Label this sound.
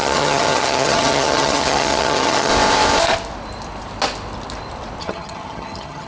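pressure washer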